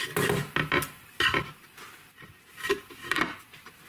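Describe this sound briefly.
Intermittent mechanical workshop noise.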